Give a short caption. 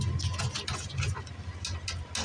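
Screwdriver clicking and scraping on the metal chassis and amplifier heat sink of a car stereo as the heat-sink screws are worked loose: scattered small ticks and several short scratchy bursts.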